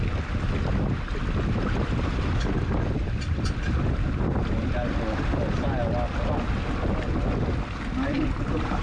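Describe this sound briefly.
Wind buffeting the microphone over the steady rush of water along the hull and wake of a wooden sailing dinghy under way.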